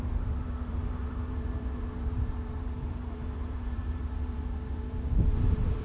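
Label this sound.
diesel locomotive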